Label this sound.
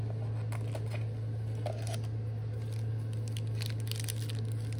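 foil wrapper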